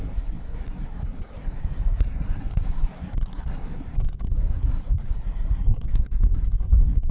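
Wind buffeting a handheld camera's microphone: a loud, steady low rumble that grows heavier in the second half, with faint voices behind it.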